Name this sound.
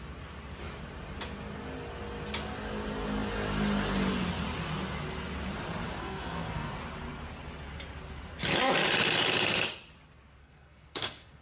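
impact wrench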